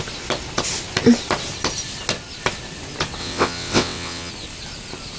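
A string of sharp, short clicks or taps, about three to four a second and unevenly spaced, stopping about four seconds in.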